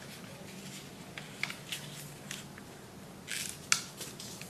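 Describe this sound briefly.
A square of origami paper being folded by hand.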